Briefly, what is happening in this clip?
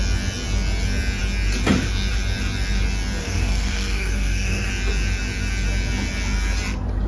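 Cordless electric hair trimmer buzzing steadily as it cuts close on the side of the head for a fade, with a couple of short clicks along the way.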